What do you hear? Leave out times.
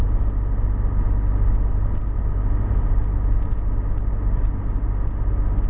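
Vehicle driving along a sealed road: a steady, loud low rumble of engine and tyre noise.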